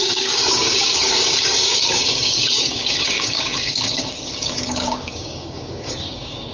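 A stream of water poured into a metal pressure cooker, splashing onto chunks of raw beef, then tapering off and stopping about five seconds in.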